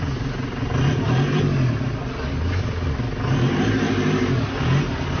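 Off-road Willys-style jeep engine revving hard under load as the jeep climbs a muddy, rocky rut, the revs rising and falling several times. A faint high whistle sweeps upward twice.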